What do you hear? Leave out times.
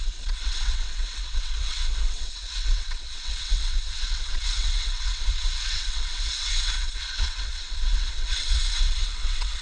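Snowboard sliding and carving through soft snow, a steady hiss that breaks off briefly a few times, with wind buffeting the helmet-mounted camera's microphone as a constant low rumble.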